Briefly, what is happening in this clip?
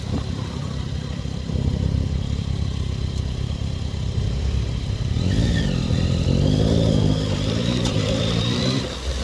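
Yamaha MT-09's three-cylinder engine heard from the rider's helmet with heavy wind noise at cruising speed.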